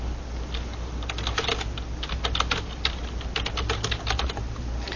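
Typing on a computer keyboard: a run of faint, irregular key clicks, starting about half a second in.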